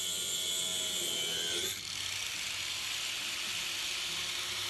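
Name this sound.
power tool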